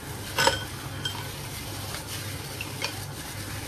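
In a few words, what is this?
spoon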